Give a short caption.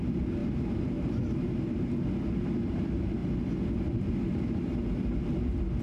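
Steady cabin noise inside a Boeing 737-800 taxiing, its CFM56 engines at low taxi power giving an even low rumble.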